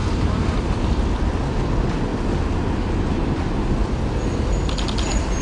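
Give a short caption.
Steady city traffic noise with a heavy low rumble.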